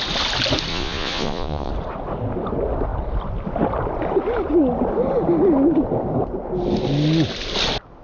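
Choppy sea water sloshing and splashing around a camera held at the water's surface, with wind on the microphone; the splashing is loudest at the start and again near the end.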